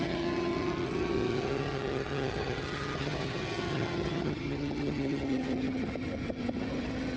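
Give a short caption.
2023 BMW S1000RR's 999 cc inline-four engine on track, heard from the rider's seat: the revs climb and fall several times as the bike accelerates and brakes for corners, with a few sudden breaks in pitch at gear changes.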